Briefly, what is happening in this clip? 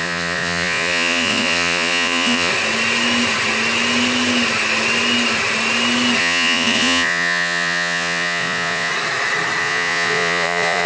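Osterizer countertop blender running, blending a thick turmeric and pepper paste.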